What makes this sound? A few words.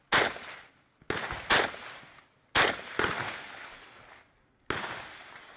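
shotgun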